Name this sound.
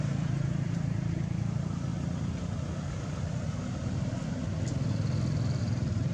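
vehicle engine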